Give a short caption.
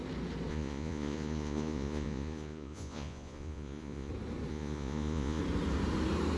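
Automated side-loader garbage truck's diesel engine revving up and down to drive its hydraulic arm as it lifts and empties wheeled carts. Repeated sharp knocks and clanks come as the carts are slammed against the hopper and set back down.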